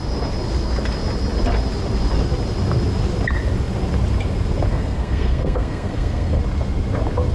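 Steady low rumble of a running escalator in an underground metro station, heard while riding it down, with a faint steady high whine and scattered light clicks and knocks.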